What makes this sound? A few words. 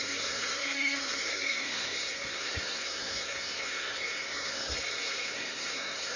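hair dryer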